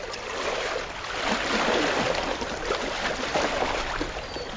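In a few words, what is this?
waves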